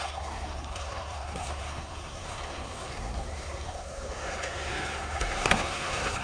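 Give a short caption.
Small electric motors and geared drivetrains of 1/10-scale RC crawler trucks whirring as they creep over logs, with occasional sharp knocks of tyres and chassis on the wood.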